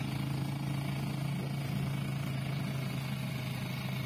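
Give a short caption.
A small motorcycle engine on a tricycle, running steadily while under way, heard from inside the sidecar with road and wind noise.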